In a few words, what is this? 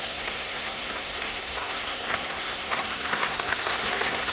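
water pump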